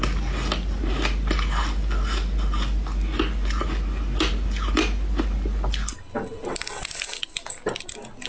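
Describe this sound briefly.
Close-up chewing of frozen passion-fruit ice, with sharp cracks of ice crunching between the teeth over a steady low hum.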